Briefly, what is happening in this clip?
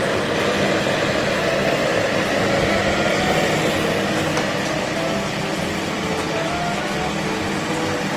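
Microwave oven running with its outer cover off: a steady hum from the magnetron's high-voltage transformer and the oven's running parts.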